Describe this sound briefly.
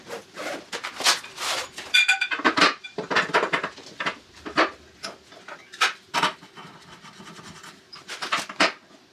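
A Tembo Tusk Skottle grill being unpacked from its padded fabric bag: rustling of the bag and irregular clatter and knocks of the metal legs and pan being handled.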